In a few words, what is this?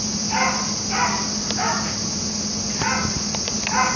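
dog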